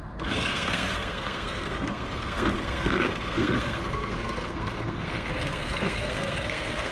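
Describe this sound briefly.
HB Toys RC crawler truck driving: its small electric motor and gears whining under load, with tyres working over rough ground.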